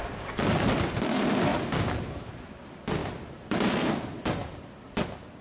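Aerial firework shells bursting overhead in a quick, uneven string of about eight loud bangs, each trailing off in echo.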